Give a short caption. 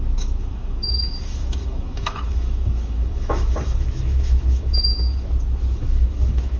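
Hands handling a Samsung Galaxy Note 10+ on a rubber work mat.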